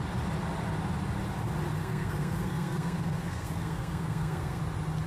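Steady low rumble of background noise, even in level throughout, with a faint hum running through it.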